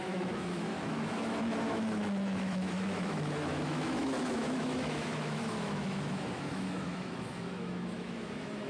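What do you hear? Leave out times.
A pack of classic saloon racing cars accelerating past on a wet track: several engines revving and shifting gears, rising and falling in pitch over the hiss of tyres throwing spray.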